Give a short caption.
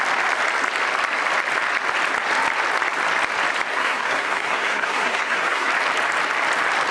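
A large audience applauding.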